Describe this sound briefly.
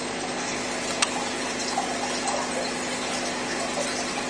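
Aquarium water circulating: a steady trickle and bubbling over a steady low hum from the tank's pump.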